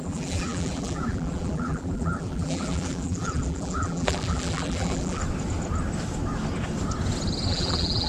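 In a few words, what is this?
bird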